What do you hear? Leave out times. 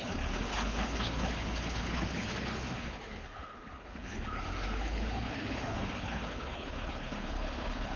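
Heavy diesel wheel-loader engines running under load, their pitch rising and falling as the machines work to drag a broken loader whose frozen brakes leave it unable to roll.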